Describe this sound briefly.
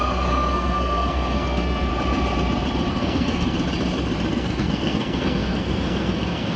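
Freight train passing at speed.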